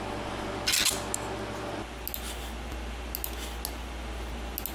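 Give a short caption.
Thin 3D-printed plastic part clicking and rattling as it is handled on a printer bed, over a low steady hum.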